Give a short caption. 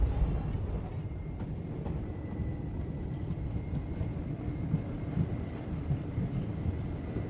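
Passenger train running, heard from inside an AC chair car: a steady rumble with scattered wheel clicks over rail joints.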